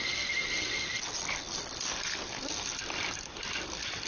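Spinning reel being cranked to retrieve a lure, a run of irregular ticking clicks starting about a second in. Before that a steady high tone.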